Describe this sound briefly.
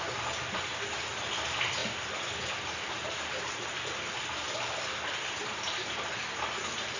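Steady rushing, splashing water with small scattered clicks.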